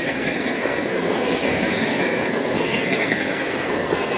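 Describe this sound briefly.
CSX mixed freight train cars rolling past at close range: a loud, steady rumble of steel wheels on the rails.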